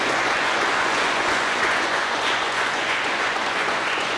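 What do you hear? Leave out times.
A group of people applauding, a steady, dense clapping of many hands.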